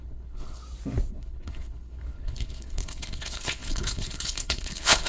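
A stack of baseball trading cards being handled and flipped through by hand: a brief rustle about half a second in, then a quick run of card snaps and rustles through the last three seconds.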